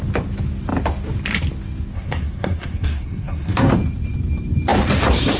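Door being opened and people moving through it, a scatter of knocks and footsteps with a heavier thud about three and a half seconds in. A short burst of hiss comes near the end, over a low steady hum.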